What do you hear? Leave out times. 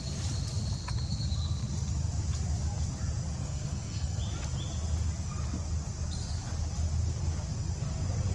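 Outdoor tree-canopy ambience.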